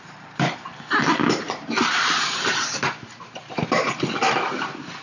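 A cardboard shipping box being opened by hand: tape ripped and the flaps pulled apart. There is a sharp crack about three quarters of half a second in, a long rasping tear around the middle, and another knock about three and a half seconds in.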